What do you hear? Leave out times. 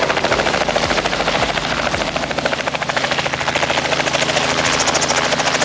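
Light two-bladed helicopter running on the glacier landing area, a loud steady engine and rotor sound.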